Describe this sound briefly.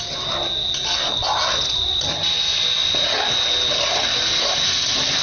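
A spoon knocking and scraping in a pan of curry.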